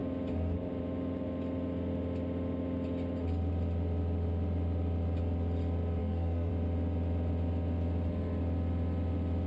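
Yanmar ViO57 mini excavator's diesel engine running steadily, heard from inside the cab; about three and a half seconds in it steps up to a louder, slightly different steady note as the machine works the boom lifting a curbstone.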